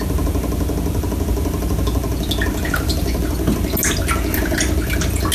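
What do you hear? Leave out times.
Teriyaki sauce trickling and dripping from a glass bottle into a ceramic bowl, faint, with a couple of light knocks.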